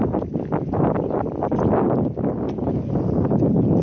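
Wind buffeting the microphone: a loud, uneven rush that rises and falls throughout.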